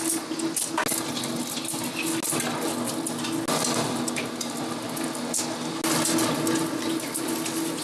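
Eggs sizzling and spattering in hot oil in a steel wok, with sharp crackles scattered throughout. The sizzle grows louder about three and a half seconds in and again about five and a half seconds in, as more eggs hit the oil. A steady low hum runs underneath.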